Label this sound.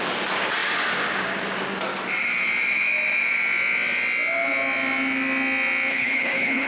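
scoreboard horn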